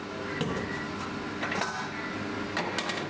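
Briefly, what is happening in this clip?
Stainless-steel kitchenware clanking at a metal sink as a colander and pans are handled and set down.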